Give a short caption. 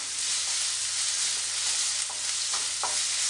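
Chopped shallots and chillies sizzling in ghee in a nonstick pan, being sautéed until browned, while a spatula stirs them, with irregular short scrapes and taps of the spatula against the pan.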